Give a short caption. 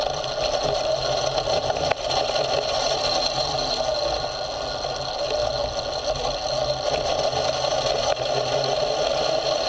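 Motorized off-road skate running over a dirt trail: its wheels and frame rattle and scrape over a steady, wavering motor whine.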